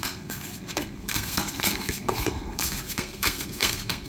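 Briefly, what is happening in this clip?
A thick, glossy 110-card tarot deck being riffle-shuffled by hand.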